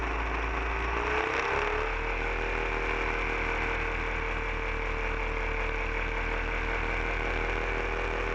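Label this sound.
boat motor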